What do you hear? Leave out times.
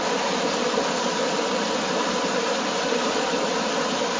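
Mountain stream water rushing and splashing over rocks in a small cascade, heard close up as a steady, full rush.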